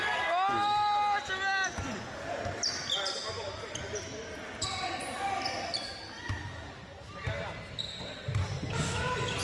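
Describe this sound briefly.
A basketball being dribbled and bouncing on a hardwood gym floor during a game, among players' and spectators' voices calling out.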